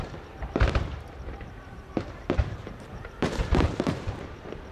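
Fireworks going off in a series of sharp bangs and cracks: a few about a second in, a couple more around two to two and a half seconds, and a quick run of bangs between three and a half and four seconds.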